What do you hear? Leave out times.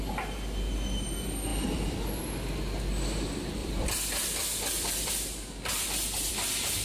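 EVERLIFT CQD15K 1.5-tonne electric reach truck driving on a concrete floor: a steady machine hum and running noise.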